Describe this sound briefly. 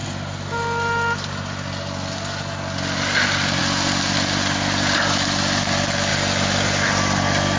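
Green Climber LV600 remote-controlled slope mower running steadily under load, its Kohler engine and forestry mulching head shredding dense brush.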